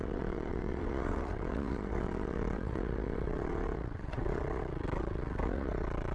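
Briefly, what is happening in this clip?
Hero XPulse 200 motorcycle's single-cylinder engine revving up and down over and over while riding, with a steady low rumble underneath.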